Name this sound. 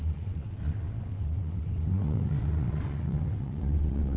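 car engine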